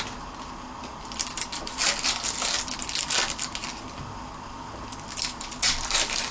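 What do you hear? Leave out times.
Foil wrappers of 2022 Topps Chrome Formula One hobby packs crinkling as they are handled and torn open by hand.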